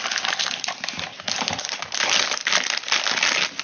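Foil blind-box bag crinkling and crumpling in the hands as it is pulled from its cardboard box and opened. It is a dense run of crackles, busiest in the second half.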